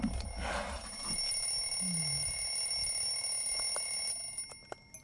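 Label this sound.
alarm clock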